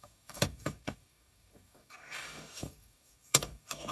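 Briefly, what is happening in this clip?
Irregular light plastic clicks, taps and rubbing as fingers handle a vinyl bobblehead figure fitted as a car's gear shift knob.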